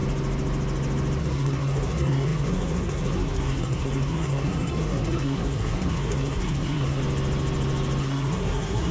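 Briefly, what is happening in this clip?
Helicopter running steadily: a loud, constant drone of engine and rotors.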